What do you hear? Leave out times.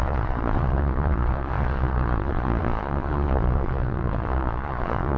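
Steady wind buffeting the microphone, a loud, rough low rumble.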